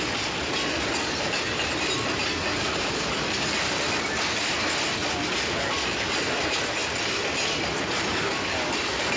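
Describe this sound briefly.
Steel wheels of passing railcars rolling over the rails: a steady loud rumble with clattering clicks.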